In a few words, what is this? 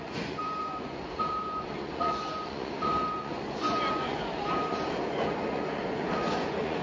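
fire engine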